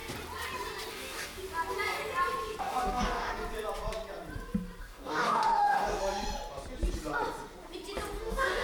Schiltigheim, France - Le gymnase pendant le cours de sport
Recorded by the children of Mermoz School in Strasbourg, using a parabolic reflector and Zoom H1 recorder, they went spying on the gym session, during the afterschool program.